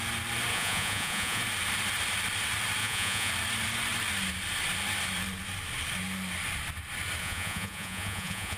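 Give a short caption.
Škoda Fabia R2 rally car's 1.6-litre four-cylinder engine driven hard, its pitch climbing and dropping in steps as the driver shifts up and down through the gears, over a steady rush of tyre and gravel noise, heard from inside the cabin.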